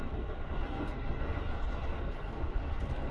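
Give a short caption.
Electric commuter train running, heard from inside the front of the car.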